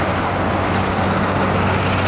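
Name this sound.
jet engine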